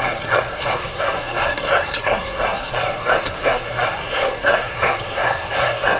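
Steam locomotive sound chuffing at a steady pace, about three exhaust beats a second, over a low steady hum. A short, rapid bird twitter about two seconds in.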